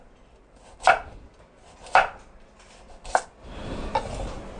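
Chef's knife slicing through a carrot onto a wooden cutting board: four sharp knocks about a second apart, the last one lighter, then a softer scraping near the end as the carrot pieces are pushed together on the board by hand.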